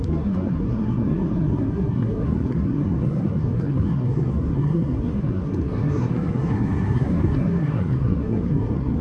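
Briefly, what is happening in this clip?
Steady cabin noise inside a Boeing 737 MAX 8 in flight: the loud, even rush of airflow and its CFM LEAP-1B engines.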